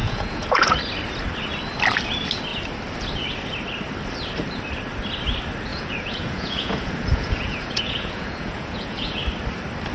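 Birds singing in the background, many short faint calls throughout, over a low steady hiss of water as the canoe is paddled, with low thuds at the start and two sharp sounds about a half and one and a half seconds in.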